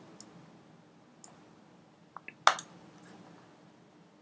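A few sparse computer mouse clicks over faint room hiss, the loudest about two and a half seconds in.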